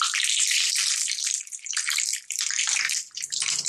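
Peanuts, mustard seeds and cumin seeds frying in hot oil in a steel kadhai, sizzling with many small crackles as they are stirred with a metal slotted spoon.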